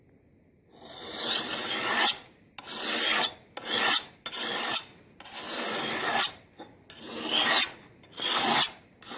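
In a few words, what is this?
file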